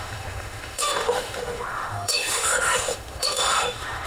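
Spatula stirring a simmering fish curry in a metal kadai, scraping through the gravy, with several sharp, ringing clinks against the pan.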